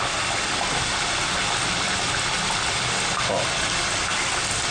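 A pastel de angu (cornmeal-dough pastry) deep-frying in very hot soybean oil, giving a steady bubbling sizzle.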